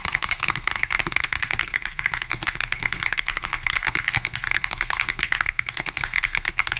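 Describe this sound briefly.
Typing on an Akko ACR Pro Alice Plus Alice-layout mechanical keyboard with Akko CS Crystal linear switches, an aluminium plate and Cherry-profile PBT keycaps, first in stock form with two short pauses.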